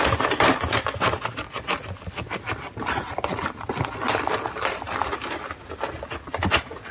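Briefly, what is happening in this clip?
Plastic bag of shredded cheese crinkling and rustling as it is shaken out over a baking dish: a steady run of irregular crackles.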